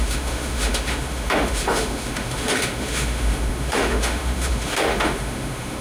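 Aluminium foil crinkling as foil-wrapped containers are handled and set down on a steel bench: a handful of sharp crackles and knocks, the loudest about three and a half and four and a half seconds in, over a low steady hum.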